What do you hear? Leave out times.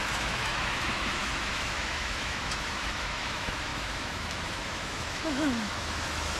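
Steady hiss of rain falling on wet pavement, with traffic on the wet street.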